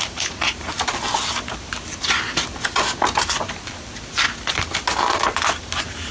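Pages of a hardcover picture book being turned by hand: three spells of paper rustling and flapping, about two seconds apart.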